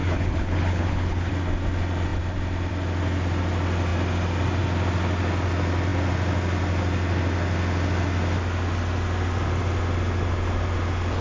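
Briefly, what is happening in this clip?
Sailboat under way at sea: wind on the microphone and water rushing past the hull, over a steady low rumble.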